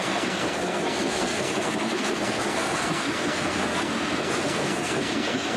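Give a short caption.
Cars of a long BNSF coal train rolling past close by: a loud, steady rumble and rattle of steel wheels on the rails.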